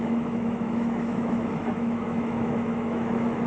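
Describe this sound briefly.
Airport rail link electric train running, heard inside the carriage: a steady rumble of wheels and rails with a constant low hum.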